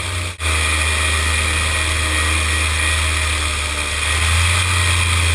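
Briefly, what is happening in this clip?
Paramotor engine and propeller running steadily in flight. The pitch sags and recovers a few times as the throttle changes.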